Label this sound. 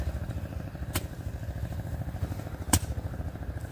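hoe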